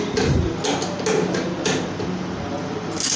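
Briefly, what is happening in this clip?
Irregular sharp metal clicks and knocks as a Bosch common-rail diesel injector is fitted and clamped into an injector test bench's fixture.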